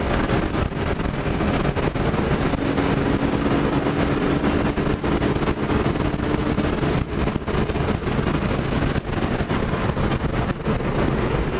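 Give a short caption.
BMW 325i's straight-six engine under hard acceleration, heard from inside the cabin: its note climbs steadily in pitch several times and falls back lower each time, over a steady rush of wind and road noise.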